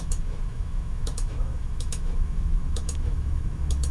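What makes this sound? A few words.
computer mouse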